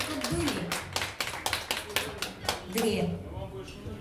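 Small audience clapping: a scatter of separate hand claps that dies away about three seconds in, with a voice speaking faintly underneath.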